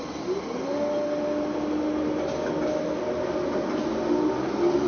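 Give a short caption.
Southern Class 313 electric multiple unit pulling away from the platform: a steady electrical hum.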